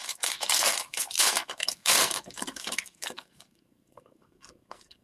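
Wrapper of an Upper Deck hockey card pack being torn open and crinkled in the hands, a run of crackling rustles for about three seconds, then a few faint clicks as the cards are handled.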